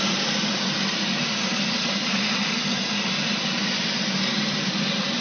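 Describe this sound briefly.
Neato robot vacuum cleaner running steadily, its suction fan and brush giving an even rushing hiss over a low hum.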